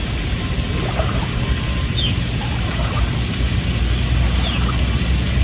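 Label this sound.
wind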